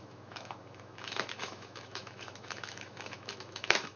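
Craft kit packaging crinkling and rustling as it is handled, an irregular run of crackles with the loudest one a little before the end.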